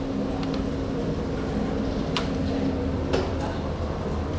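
Electric scooter ridden slowly: a steady low rumble of the ride with a steady hum, and two short sharp clicks in the middle.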